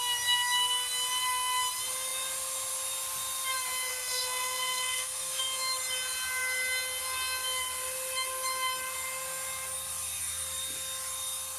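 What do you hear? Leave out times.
Ridgid compact laminate (trim) router with a half-round bit running at a steady high whine while it cuts a rounded edge along the wooden face frame. The pitch wavers slightly as the bit bites into the wood.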